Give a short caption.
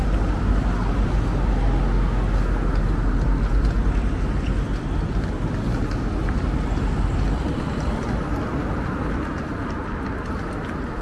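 Road traffic.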